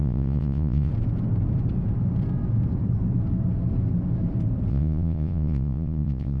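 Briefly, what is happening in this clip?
Car driving on an open road, heard inside the cabin: a steady low hum of engine and road noise, with faint scattered ticks above it.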